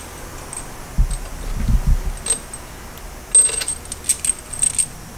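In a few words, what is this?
metal bolts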